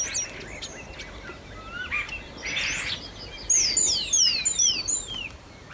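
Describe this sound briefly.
Birdsong from several birds.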